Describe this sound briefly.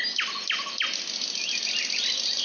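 A chorus of birds chirping and whistling, many short calls overlapping.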